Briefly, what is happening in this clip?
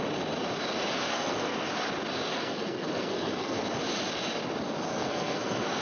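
Jet airliner's turbofan engines running loud and steady: a dense rushing noise with a faint high whine.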